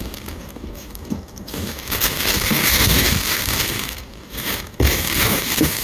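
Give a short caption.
Plastic wrap crinkling and rustling in several bouts as boxes on a pallet are handled and pushed around, with a few sharp knocks of cardboard boxes.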